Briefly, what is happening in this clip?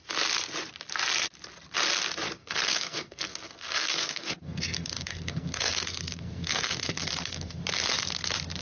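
Hands pressing, stretching and squeezing slime, giving sticky crackling and popping sounds in a run of short clips.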